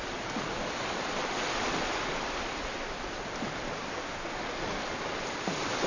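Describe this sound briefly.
Ocean waves washing onto rocks: a continuous hiss of surf that swells now and then as a bigger wave breaks.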